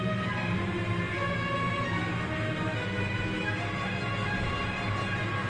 “Walk to outdoor market on Saturday in the time of covid19” Soundwalk
Chapter LXXVIII of Ascolto il tuo cuore, città. I listen to your heart, city.
Saturday May 16th 2020. Walk in the open-door square market at Piazza Madama Cristina, district of San Salvario, Turin, sixty seven days after (but day thirteen of Phase II) emergency disposition due to the epidemic of COVID19.
Start at 11:57 a.m., end at h. 00:24 p.m. duration of recording 26’42”
The entire path is associated with a synchronized GPS track recorded in the (kml, gpx, kmz) files downloadable here: